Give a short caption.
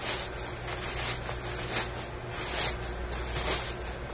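Black plastic wrapping crinkling and rustling in irregular bursts as it is pulled and torn off a cardboard box, over a steady low hum.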